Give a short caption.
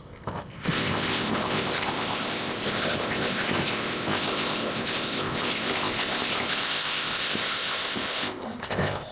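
Dishwashing at a stainless steel kitchen sink.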